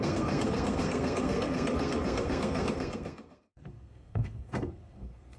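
Mill flour sifter running, its beaters rapping the stacked sieves in a fast, even clatter of knocks that cuts off suddenly past the middle. After it, two quieter knocks from a wooden door being handled.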